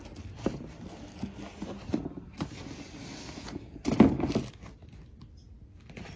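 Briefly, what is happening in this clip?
Handling noise as leather dress boots and their cardboard shoebox are touched, moved and one boot is picked up: irregular rustles, scrapes and soft knocks.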